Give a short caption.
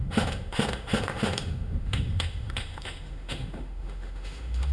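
Specna Arms M4 airsoft electric rifle firing single shots in quick, irregular succession.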